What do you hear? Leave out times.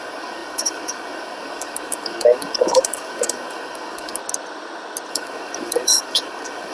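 Computer keyboard keys being typed: irregular light clicks in short runs of keystrokes with brief pauses between them.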